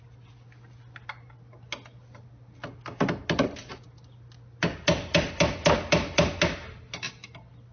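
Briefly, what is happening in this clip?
Small hammer tapping a screwdriver wedged under the rear hub dust cap of a 2000 Plymouth Neon to drive the cap loose. A couple of separate sharp taps come first.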